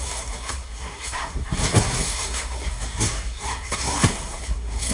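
Rottweiler puppy pawing and pushing an inflated rubber yoga ball: a run of short thumps and scuffs of its paws on the ball, with the dog's own small noises, over a low steady hum.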